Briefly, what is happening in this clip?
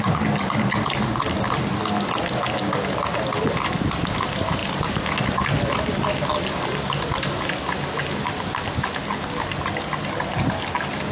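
Dog chewing and gnawing a raw turkey drumstick, with many sharp crunches and cracks of bone and wet biting sounds.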